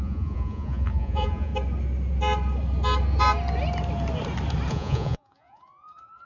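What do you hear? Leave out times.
Police car sirens.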